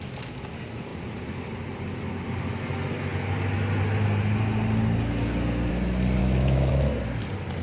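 A motor vehicle's engine running close by, growing steadily louder over several seconds and then falling away abruptly near the end. Under it, a loaded shopping cart's wheels rattle over asphalt.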